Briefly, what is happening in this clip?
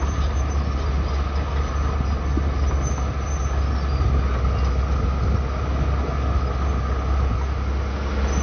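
Diesel engine of a D41E crawler bulldozer running steadily under load as it pushes gravel, with other road machinery running nearby.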